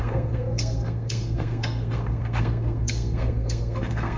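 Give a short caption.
Close-up eating sounds from a person and a baby monkey eating noodles: chewing and mouth smacks with a few slurps, and chopsticks clicking against a bowl.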